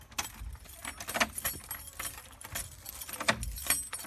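A bunch of keys jangling, with several sharp metallic clicks as a key works the front door's lock.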